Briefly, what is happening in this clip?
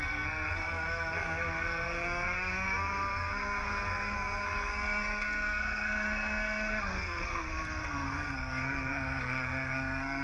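Onboard sound of a 125cc two-stroke TAG kart engine at race pace.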